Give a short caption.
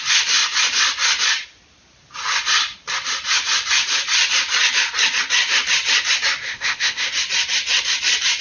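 Sandpaper rubbing over a model glider wing's leading edge in quick, even back-and-forth strokes. The strokes come in several long spells with short pauses between them. This is light finish-sanding, taken down until the marker and tape just break through.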